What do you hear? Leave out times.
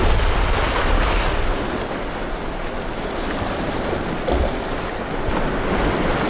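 Wind on the microphone over the wash of sea waves.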